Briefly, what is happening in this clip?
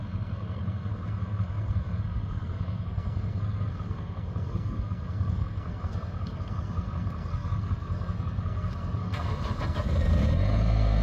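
Ford 7.3 Power Stroke V8 turbodiesel heard from inside the cab, accelerating through the automatic's gears.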